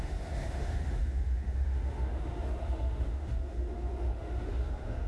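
Toronto TTC Flexity Outlook low-floor streetcar passing close by on its rails, a deep steady rumble, with car traffic on the wet road.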